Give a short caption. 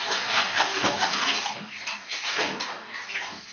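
A cat splashing and thrashing in a bathtub full of water, the water sloshing loudly.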